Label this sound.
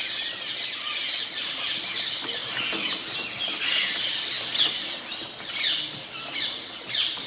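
birds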